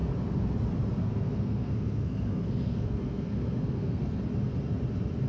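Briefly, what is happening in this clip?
Steady, deep engine and airflow noise of an Airbus A330 heard inside the passenger cabin as the airliner climbs out after takeoff.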